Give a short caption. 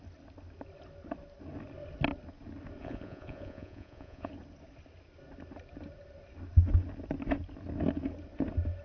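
Muffled underwater sound of a snorkeler swimming with the camera submerged.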